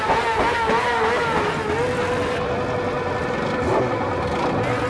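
Motorcycle engine revved hard and held at high revs. The pitch wobbles rapidly at first, then holds steady from about two seconds in.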